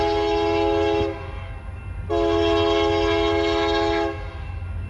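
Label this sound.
train horn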